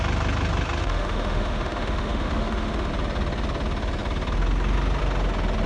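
Diesel engine of a crane truck running steadily while it drives the truck-mounted hydraulic crane lifting a heavy load. Its low note shifts slightly about a second in, and again around four and a half seconds in.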